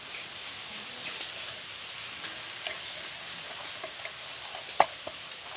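Light handling sounds of a ball of dough being lifted, turned and shaped in a steel bowl: scattered soft taps and clicks, with one sharper click about four and a half seconds in, over a steady faint hiss.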